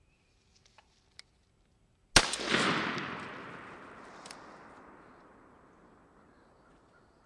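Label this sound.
shotgun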